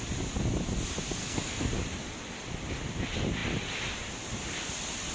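Typhoon-force wind buffeting the microphone in gusts over heavy surf breaking in the harbour, with hissing surges of spray and breaking waves a few seconds in and again near the end.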